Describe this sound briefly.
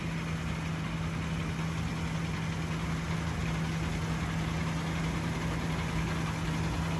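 John Deere T560i combine harvester running under harvesting load while cutting wheat: a steady engine and machinery drone with a strong, even low hum.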